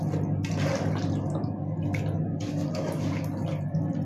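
Washed raw chicken pieces dropped by hand into a plastic bowl of dry spice mix, making soft wet plops, over a steady low hum.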